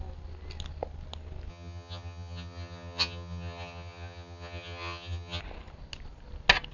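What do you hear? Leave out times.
Small plastic jelly cups being handled and their tough sealed film lids picked at and torn by hand, giving scattered crinkles, crackles and small clicks; the lid is hard to tear and resists.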